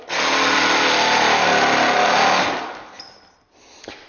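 Cordless jigsaw cutting into a hardwood floor board, squaring out a drilled starter hole. It runs steadily for about two and a half seconds, then winds down and stops.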